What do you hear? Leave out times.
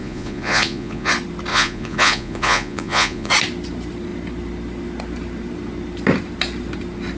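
A sanding stick rubbed back and forth along the paper-covered edge of a wooden rat trap, taking off the paper overhang and distressing the edge.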